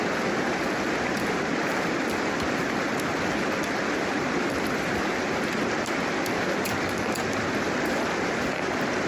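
Shallow river running over rocks, a steady rush of water, with a few faint clicks of stones underfoot and a folding camp chair being set down.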